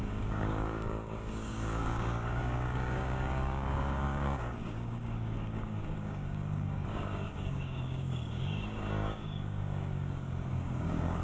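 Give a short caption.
Sport motorcycle with a loud exhaust, ridden hard: the engine note climbs again and again through the gears and drops back between shifts and roll-offs.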